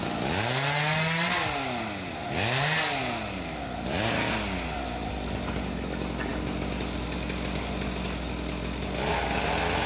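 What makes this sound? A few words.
diesel engine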